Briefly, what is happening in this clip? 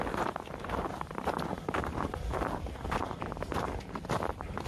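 Footsteps crunching and squeaking in deep, fresh snow, one step after another at a steady walking pace.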